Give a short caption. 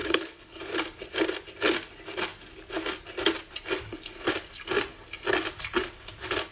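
Hard ice dusted with matcha powder being crunched between the teeth.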